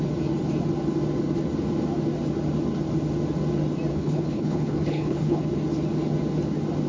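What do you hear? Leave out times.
Inside the cabin of a Boeing 737-700 taxiing, its CFM56-7B jet engines running at low taxi power: an even, unchanging hum over a steady rush of noise.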